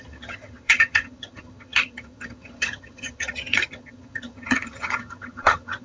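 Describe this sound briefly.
Irregular clicks, taps and scrapes of a small plastic electric blanket controller case being handled and pried apart by hand, over a faint steady hum.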